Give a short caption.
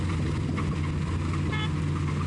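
Laverda 3750 combine harvester running steadily under load while cutting wheat, its engine and threshing machinery humming throughout.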